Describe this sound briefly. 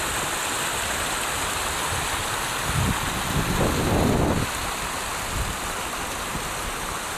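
Steady rush of muddy floodwater pouring across a washed-out road.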